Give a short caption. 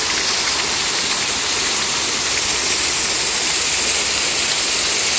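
A small waterfall falling in thin streams over rock ledges and splashing into a shallow rock pool: a steady, even rush of water, brightest in the high range.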